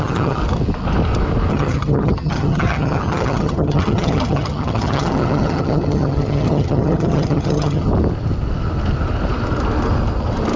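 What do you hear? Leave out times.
Mountain bike riding over a bumpy dirt trail: steady tyre noise on loose dirt with frequent rattles and knocks from the bike over the bumps, and wind buffeting the chest-mounted action camera's microphone.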